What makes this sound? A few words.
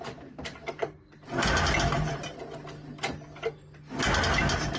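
pull starter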